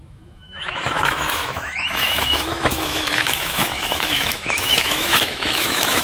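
Axial SCX24 RC crawler driving: its small electric motor and gears whine, rising and falling with the throttle, while the tyres crackle and snap over dry leaves and twigs. It starts about half a second in, after near silence.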